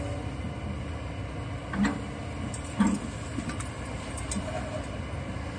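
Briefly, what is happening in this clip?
Kobelco hydraulic excavator's diesel engine running steadily while its bucket dumps sand and rock into a dump truck's bed.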